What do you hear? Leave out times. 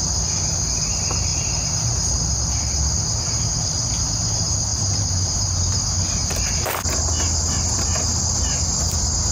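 Steady high-pitched chorus of insects, crickets.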